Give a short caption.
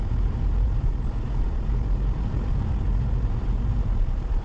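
Steady low rumble of a moving car heard from inside its cabin: road and engine noise while driving at low speed.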